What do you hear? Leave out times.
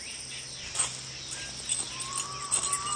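Outdoor ambience of small birds chirping and calling in many short notes, over a steady low hum.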